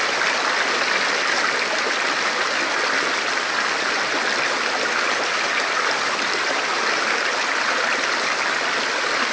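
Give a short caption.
Running water of a small stream: a steady, even rush.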